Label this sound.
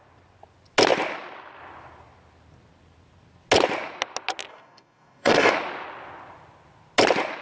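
pistol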